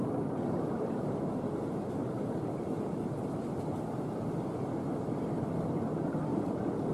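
Steady, loud background rumble with no distinct events.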